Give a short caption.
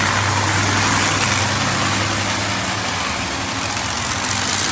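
Monster truck engines running loud, mostly idling, the engine note rising and falling a few times.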